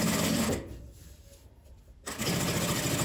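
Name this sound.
sewing machine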